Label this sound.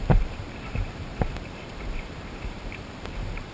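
footsteps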